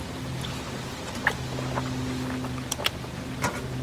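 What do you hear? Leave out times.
Chewing a mouthful of Big Mac burger, with soft wet mouth clicks and scattered light crackles, over a steady low hum.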